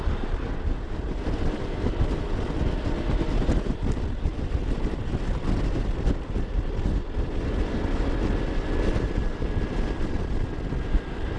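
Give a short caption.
Yamaha XMAX scooter running steadily at cruising speed, its engine drone mixed with wind rush on the rider's microphone.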